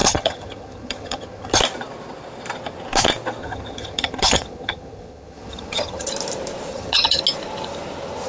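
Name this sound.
tin can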